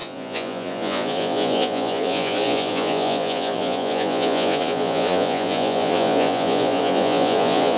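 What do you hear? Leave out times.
Powerful gas wok burner running with a steady rush as rice is stir-fried in a wok.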